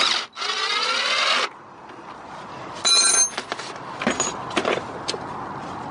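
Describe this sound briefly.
Cordless DeWalt impact wrench hammering on a strut-to-hub bolt in short bursts.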